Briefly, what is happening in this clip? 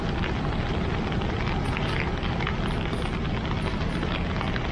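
Steady outdoor street ambience: a continuous low rumble with scattered faint crackles and clicks.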